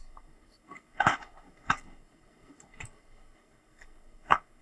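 A few separate computer mouse clicks, sharp and quiet, spaced irregularly about a second apart.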